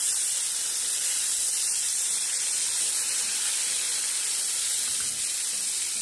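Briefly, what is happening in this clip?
Flour-dredged fish frying in hot oil in a pan: a steady sizzle.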